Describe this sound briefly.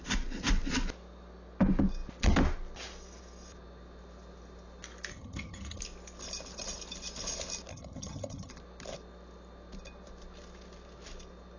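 A chef's knife cutting a green bell pepper on a wooden cutting board: sharp knocks of the blade against the board come in short clusters.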